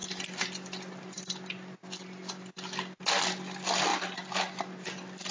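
Foil trading-card pack wrapper crinkling and tearing as it is pulled open by hand, with a louder stretch of crackling about halfway through.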